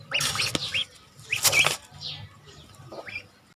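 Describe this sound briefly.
Young ducks peeping: several short, thin peeps.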